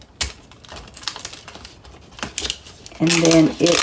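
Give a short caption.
Infusible Ink transfer sheet crackling and crinkling as it is bent and peeled apart by hand during weeding, a run of scattered sharp cracks and rustles; the cut ink sheet cracks rather than stretches as the pieces break off.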